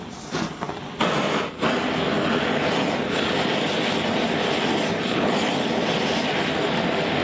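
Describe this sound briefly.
A large gas blowtorch burner heating a small copper boiler for silver soldering. It catches with a few sputters.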